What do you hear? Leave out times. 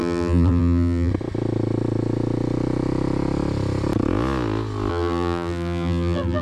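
2022 Honda Grom's single-cylinder engine running under way, its pitch rising and falling several times as the bike accelerates and shifts through its 5-speed gearbox.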